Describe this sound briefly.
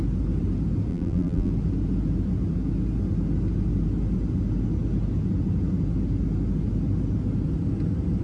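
Steady low rumble of a Boeing 737-700's CFM56-7B jet engines and rushing air, heard inside the passenger cabin during the descent to land.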